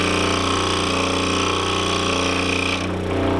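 Scroll saw running, its reciprocating blade cutting through a cherry workpiece: a steady, even mechanical buzz.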